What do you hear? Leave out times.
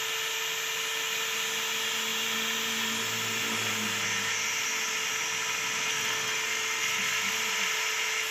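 Electric angle grinder with a thin cutting disc running at steady speed, grinding at a stainless-steel wire fish hook.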